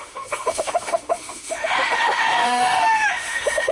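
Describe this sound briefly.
Gamefowl roosters crowing again and again, one crow after another, with clucking in between.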